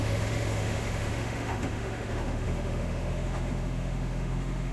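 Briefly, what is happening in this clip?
JCB 3DX backhoe loader's diesel engine running steadily.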